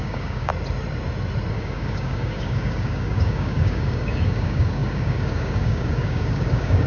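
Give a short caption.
A steady, loud rushing noise as a rake of empty steel cane bins rolls away along the narrow-gauge cane tramway.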